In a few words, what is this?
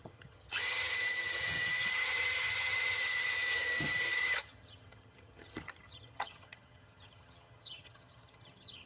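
drill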